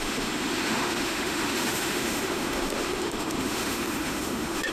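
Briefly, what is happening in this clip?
Venison chili cooking in a steel stockpot on a camp stove: a steady hiss from the pot, with scattered clinks and scrapes of a wooden spoon against the pot and the wet splat of canned tomatoes being poured in.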